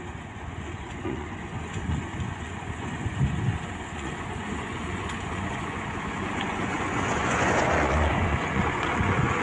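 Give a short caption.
Motor grader's diesel engine running as the machine passes close by, its blade scraping through loose gravel.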